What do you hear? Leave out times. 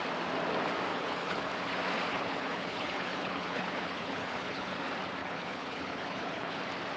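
Steady wind and water noise on the shore of a strait, with a low, steady engine drone from a passing container ship.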